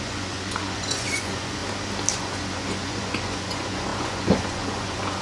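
Mouth sounds of a man eating a forkful of instant noodles, with a few short clicks of fork and spoon, the loudest about four seconds in, over a steady low hum in the room.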